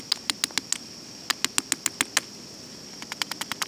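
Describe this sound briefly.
Hatchet hewing a wooden board.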